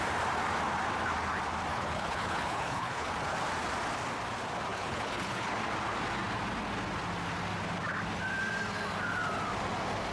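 An emergency-vehicle siren wails faintly, rising and falling once about two-thirds of the way through, over steady traffic noise.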